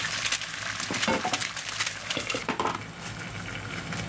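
Egg and ham sizzling in a frying pan, with a few clinks and knocks as a glass pan lid is handled and set on the pan. The sizzle turns quieter and more muffled once the lid is on, about three seconds in.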